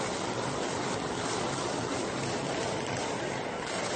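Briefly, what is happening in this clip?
Fireworks and firecrackers going off in a street: dense, continuous crackling and popping.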